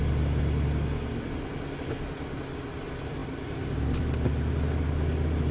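Steady low drone of engine and tyre noise heard from inside a vehicle moving at highway speed. The drone eases a little for a couple of seconds mid-way and then returns, with two faint ticks about four seconds in.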